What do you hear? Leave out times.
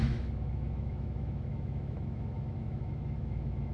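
An off-road 4x4's engine running steadily at low revs, an even low drone with no change in speed.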